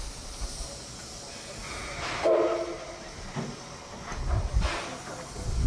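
Steam locomotive hissing as it vents steam, with a few swells in the hiss and one short pitched sound about two and a half seconds in.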